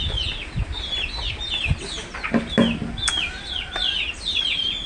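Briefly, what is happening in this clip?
Chickens calling in a steady, dense run of short high falling chirps.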